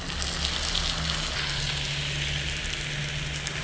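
Crepe batter sizzling faintly and steadily on the hot underside of a vintage Sunbeam M'sieur Crepe pan as it is dipped in the batter to coat it.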